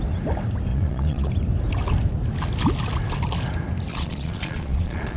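Water lapping and splashing at the shoreline, with a steady low rumble of wind on the microphone and scattered small splashes and crackles.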